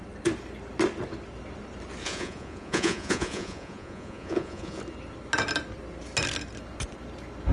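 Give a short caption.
Toasted waffles being handled at a toaster and set on a plate: a string of light clicks and knocks from the toaster slots and the plate.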